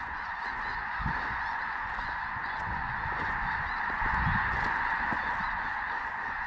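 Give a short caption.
A massive flock of snow geese calling overhead: thousands of overlapping honks merge into one loud, continuous din that slowly builds, over a low rumble.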